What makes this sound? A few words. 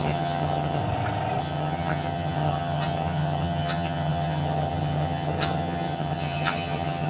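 wrench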